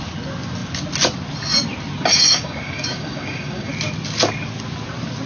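Cleaver chopping bok choy stalks against a wooden chopping board: a handful of irregular crisp chops, the loudest about two and a half seconds in.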